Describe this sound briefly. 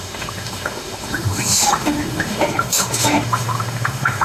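Aloo nimki dough discs deep-frying in medium-hot oil in a metal kadai: a quiet, steady sizzle with small crackles and pops. A metal spatula clicks against the pan a few times.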